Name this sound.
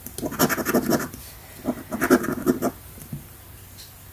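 scratch-off ticket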